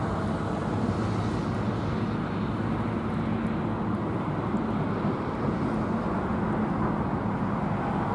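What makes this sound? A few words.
traffic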